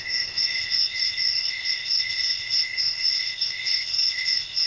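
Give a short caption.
A chorus of night insects, several chirping and trilling at once at different pitches.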